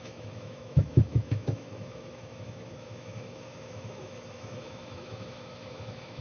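Tri-spin fidget spinner spinning freely on its centre bearing while lying flat on a countertop: a steady whir and hum. A quick run of about five low thumps comes between one and one and a half seconds in.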